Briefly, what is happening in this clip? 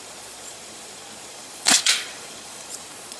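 A slingshot shot.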